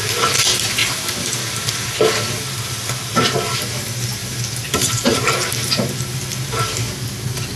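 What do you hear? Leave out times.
Pieces of fried tongkol fish being scooped out of hot oil in a nonstick frying pan with a wire mesh strainer and a wooden spatula: the oil sizzles faintly under scattered clicks and scrapes of the utensils against the pan.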